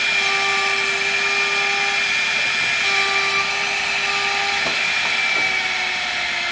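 Woodworking machine running with a steady, loud motor whine, extra tones cutting in and out every second or so. A couple of sharp knocks come about four and a half seconds in, and near the end the whine slowly falls in pitch as the motor begins to wind down.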